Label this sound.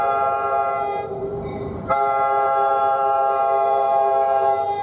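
train horn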